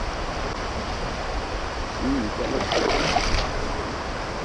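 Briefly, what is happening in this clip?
Steady rush of river current.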